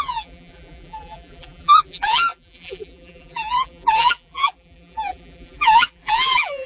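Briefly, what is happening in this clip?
Dachshund whining and yipping over and over in short high-pitched bursts, the pitch sliding up and down, with a few brief lulls. Excited whining in anticipation of a treat.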